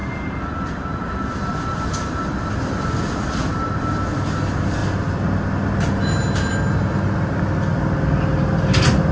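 Osaka Metro 30000 series subway train heard from the front of the car: a steady rumble and hum that slowly grows louder, with a low hum coming in about halfway and one sharp click near the end.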